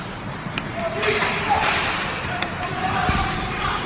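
Ice hockey play heard from rinkside: a steady hiss of skates on ice with a few sharp clacks of sticks and puck, and distant shouts from players and spectators.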